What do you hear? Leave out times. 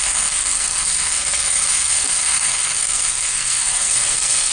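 Paniyaram batter sizzling in hot oil in the cups of a paniyaram pan as it is ladled in: a steady hiss with a few faint clicks.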